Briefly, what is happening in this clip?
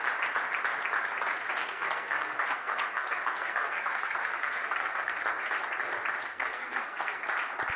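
Audience applauding.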